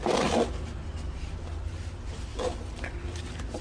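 A brief rustling scrape of hands working at a potted plant near the start, then a fainter rustle a couple of seconds later, over low room hum.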